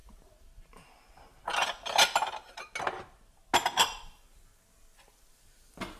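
Cookware and a utensil clinking and knocking against a skillet and dishes in several short bursts of clatter, the loudest about one and a half and three and a half seconds in.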